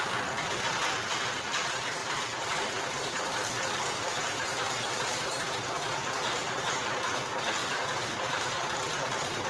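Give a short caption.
Motor-driven roller sugarcane juice press running steadily, its motor and rollers turning with a constant mechanical hum.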